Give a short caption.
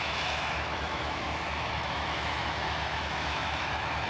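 Twin rear-mounted GE CF34 turbofans of a Bombardier CRJ700 regional jet running as it lines up and starts its takeoff roll.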